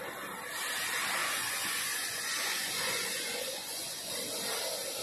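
Gas cutting torch hissing steadily as its flame and cutting jet burn through sheet steel, throwing sparks. The hiss grows louder about half a second in.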